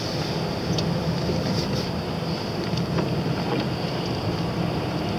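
Car driving on a wet road, heard from inside the cabin: a steady low drone of engine and tyres with an even hiss of tyres on the wet surface.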